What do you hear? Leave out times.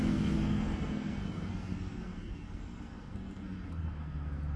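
Street traffic.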